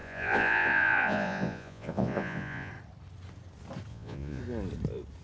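Anglers' excited voices without clear words while a large catfish is hauled into the boat: a drawn-out call about half a second in, then shorter ones, with a few knocks.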